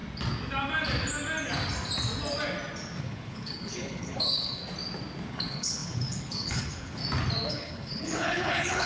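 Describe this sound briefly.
Pickup basketball game on a hardwood gym floor: the ball bouncing and players calling out to each other, echoing in the hall.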